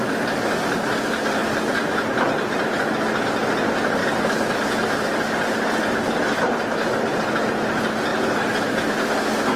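Steady rushing hiss of water spray jetting from a pole-and-line tuna boat's hull onto the sea, mixed with the wash of the moving boat and a low engine hum underneath. Two small knocks come about two and a half and six and a half seconds in.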